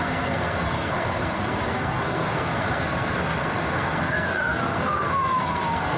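Emergency vehicle siren wailing, one slow glide falling in pitch over the last two seconds or so, over steady low road and engine noise.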